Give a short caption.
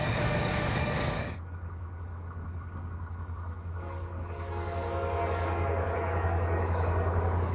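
Diesel freight locomotives and their trains passing, a steady rush of wheel and engine noise.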